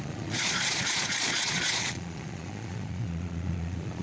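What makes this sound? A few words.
cat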